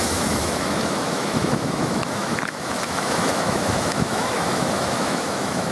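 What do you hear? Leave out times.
Wind-driven lake waves crashing against a concrete seawall and washing over the promenade: a steady, heavy rush of surf.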